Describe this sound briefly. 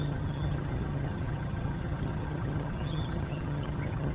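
Vehicle engine running steadily at low revs, a constant low engine note, heard from the vehicle itself.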